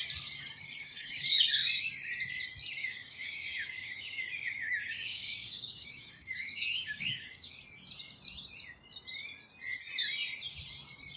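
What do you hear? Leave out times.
A chorus of many small birds chirping and singing at once.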